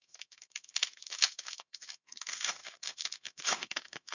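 Foil trading-card pack wrapper crinkling and crackling as hands tear it open, dense crackles starting about a second in.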